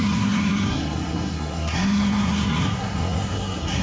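A horn-like warning tone sounding three times, one every two seconds, each note swooping up in pitch and then holding for just under a second, over steady street traffic.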